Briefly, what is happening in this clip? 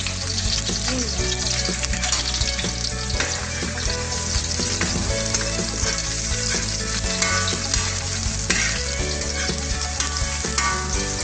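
Garlic and onion frying in hot oil in a stainless steel wok, sizzling and crackling steadily, with a metal spoon stirring and scraping against the pan.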